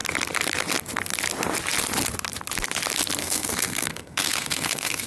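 Loud, crackly crinkling and rustling close to the phone's microphone, broken by a short pause about four seconds in.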